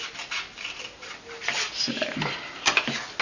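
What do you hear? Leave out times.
Scissors cutting through paper: a quick run of small crisp snips with paper rustling.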